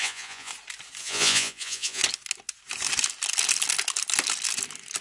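Packaging of a cardboard biscuit advent calendar crinkling in quick, irregular bursts as hands struggle to get a biscuit out of its door.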